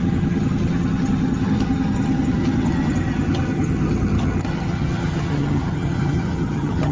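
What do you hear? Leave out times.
Pickup truck engine idling steadily with a low, even exhaust note.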